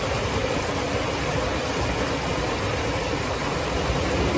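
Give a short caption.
River water pouring over a small ledge: a steady, unbroken rush.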